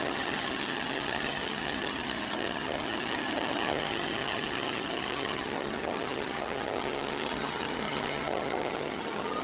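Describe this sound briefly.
E2 series Shinkansen bullet train rolling slowly along a station platform, its motors whining with a pitch that slowly falls, over a steady rumble of wheels on rail.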